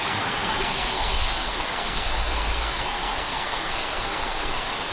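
Insects chirping in a high, evenly repeating pulse, a few pulses a second, over a faint low rumble.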